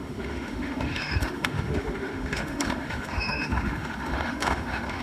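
Steady low rumble of a hoverboard ride: the wheels rolling over the ground, with wind buffeting the phone's microphone and a few faint clicks.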